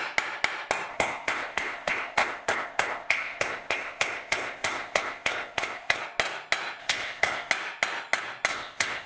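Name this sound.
hammer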